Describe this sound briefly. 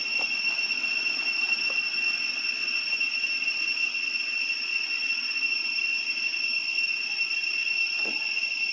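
Steady, high-pitched insect drone of cicadas, holding one unchanging pitch throughout, with a few faint knocks.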